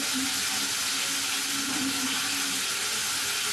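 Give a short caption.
Steady, faint hiss of a covered pot simmering over a lit gas burner.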